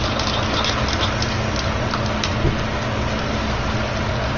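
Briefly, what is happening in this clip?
Cooking at a flat-top griddle over a steady low hum, with occasional clicks and light clatter.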